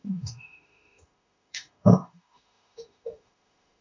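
A few brief, faint grunt-like vocal noises from a person, the loudest about two seconds in, with a short high tone around the first second and a few small clicks in between.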